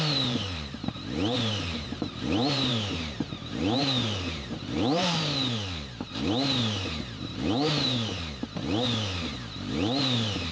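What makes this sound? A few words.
motorcycle exhaust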